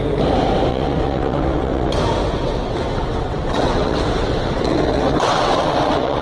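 Badminton rackets striking a shuttlecock in a doubles rally: three sharp hits about a second and a half apart, the last one loudest and ringing on in the hall, over a steady background murmur.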